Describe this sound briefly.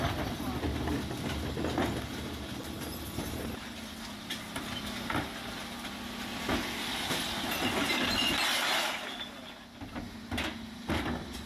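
Refuse truck running at idle while its rear Terberg electric bin lift tips wheelie bins into the hopper.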